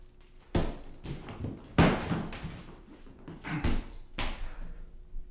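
Boxing gloves and shoes dropped onto a hardwood floor: four sharp knocks and thuds, the second the loudest, each ringing briefly in the room.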